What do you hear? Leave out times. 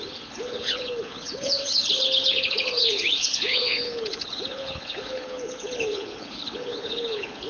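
Wild songbirds chirping and singing.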